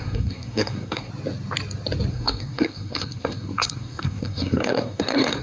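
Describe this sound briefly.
Close-miked crunching and chewing of something hard and brittle.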